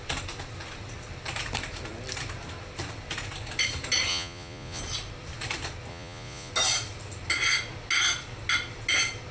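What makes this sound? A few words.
clicks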